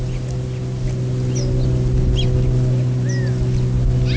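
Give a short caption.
Wild birds chirping and calling in short scattered notes.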